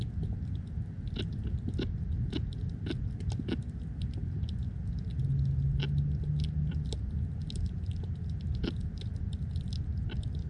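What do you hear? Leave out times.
Underwater sound picked up by a submerged camera: a steady low rumble of water.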